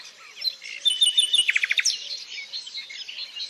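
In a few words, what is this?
bird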